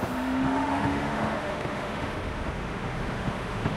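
Street traffic noise from a passing car, its engine tone fading after about a second into a steady hum.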